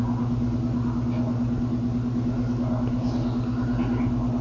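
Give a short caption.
A steady low hum with a faint background hiss beneath it; no speech.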